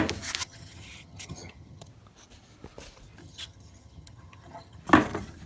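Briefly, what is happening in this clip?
Rubbing and scraping as PEX tubing is worked onto a brass barbed fitting by hand.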